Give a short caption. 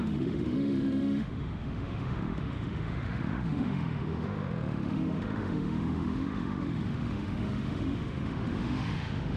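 Dirt bike engine revving and easing off again and again under the rider's throttle, its pitch rising and falling.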